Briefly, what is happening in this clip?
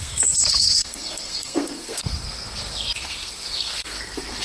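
Scattered clicks and knocks of cooking pots and utensils.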